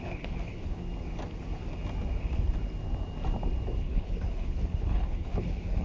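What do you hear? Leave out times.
Steady low hum of a boat's electric trolling motor, with wind rumbling on the microphone and scattered faint clicks.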